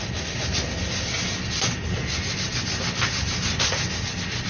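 Wax crayons scribbling rapidly on paper plates, a fast, continuous scratching of strokes on paper, with a couple of sharp clicks.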